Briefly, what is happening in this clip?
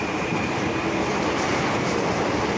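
Electric commuter trains running through the station: steady rolling noise of wheels on rail.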